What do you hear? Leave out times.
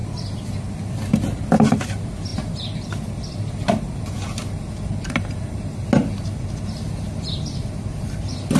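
Wooden rolling pin working flatbread dough on a floured metal tray.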